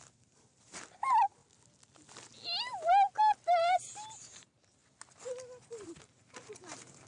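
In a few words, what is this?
voice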